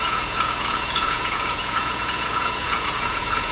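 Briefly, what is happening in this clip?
Fuel running in a thin stream through a Dellorto carburettor jet and dripping into a plastic measuring cylinder.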